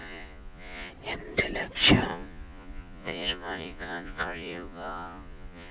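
A person whispering in short phrases with brief pauses.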